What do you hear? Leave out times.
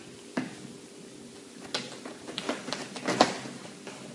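Sphynx kitten climbing on and gnawing the back of an office chair: a scattered series of short scratches and clicks from its claws and teeth on the chair.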